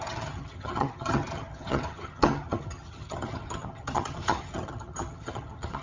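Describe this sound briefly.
Small screwdriver working at a metal Kwikset keyed-entry doorknob during disassembly: irregular clicks, taps and light scrapes of metal on metal, with a few sharper clicks.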